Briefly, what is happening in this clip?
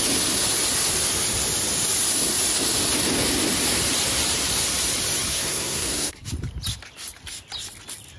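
Pressure washer's jet of water spraying onto car body panels, a steady hiss.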